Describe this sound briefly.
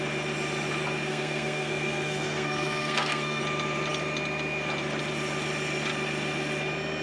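John Deere 1025R's three-cylinder diesel running steadily under load while its 260B backhoe curls the bucket through hard ground, with a steady high whine over the engine note.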